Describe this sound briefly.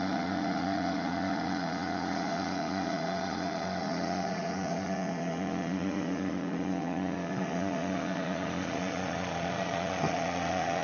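Engine-driven suction of a paddock vacuum running, its hose sucking droppings off the grass.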